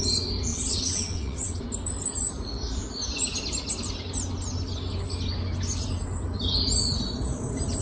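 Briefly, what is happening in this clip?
Small garden songbirds chirping and singing, many short high calls and trills overlapping throughout, over a steady low background hum.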